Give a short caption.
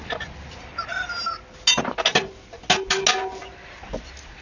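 Metal clinks and knocks from a stainless-steel washing-machine drum as it is handled on its welded steel stand.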